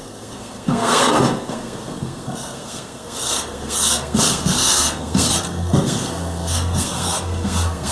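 A magazine page rustling as it is handled, loudest about half a second in, then a hand rubbing it flat against a metal bread box lid in a run of short brushing strokes.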